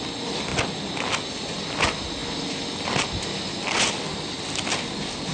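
Thin Bible pages being leafed through by hand, picked up close by a handheld microphone: a string of short crackling flicks at irregular intervals, about seven in all, one a longer swish about two thirds of the way through, over a steady hiss.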